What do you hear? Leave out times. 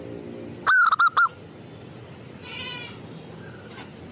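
Zebra dove (perkutut) singing.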